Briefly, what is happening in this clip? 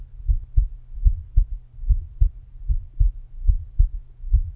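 A person's heartbeat heard through the belly: a steady, regular run of low thumps over a low hum.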